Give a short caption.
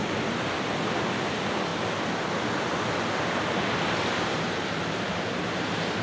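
Ocean waves breaking on the shore: a steady, unbroken rush of surf.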